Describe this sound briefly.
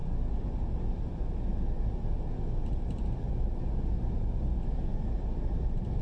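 Steady low engine and road noise inside the cab of a vehicle driving on the highway.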